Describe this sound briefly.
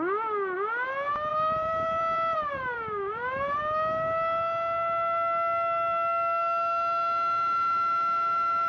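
Small electric motor-driven air-raid siren with a flared aluminium horn, winding up into a loud wail.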